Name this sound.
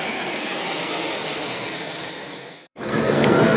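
jet aircraft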